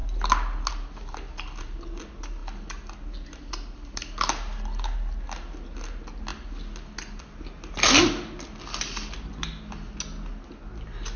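Close-up biting and chewing of a keyboard-shaped chocolate candy: many short, sharp crunching cracks, with one louder bite about three-quarters of the way through.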